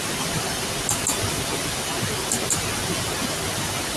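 Two pairs of faint computer mouse clicks, about a second and a half apart, over near silence.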